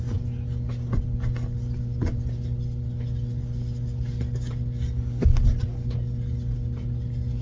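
Soft rustling and light ticks of clothes being handled as socks are paired and folded, with one louder knock about five and a half seconds in. A steady low hum runs underneath.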